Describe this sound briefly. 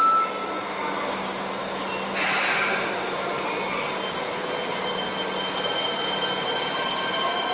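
Subway train running through the underground station.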